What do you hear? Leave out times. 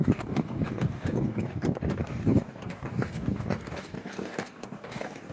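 Footsteps going down rough stone stairs, an uneven series of scuffs and knocks.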